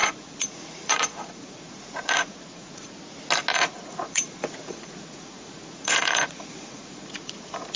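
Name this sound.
cartridges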